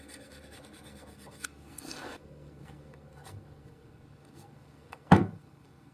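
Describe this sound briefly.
Masking tape being handled, torn and peeled from gauge needles, with crinkling and scattered clicks.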